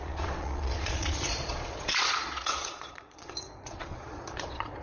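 Footsteps and scuffs of someone walking out of a building over concrete and debris, with two loud sharp scrapes about two seconds in and a few lighter clicks after. A low rumble sits under the first second or so.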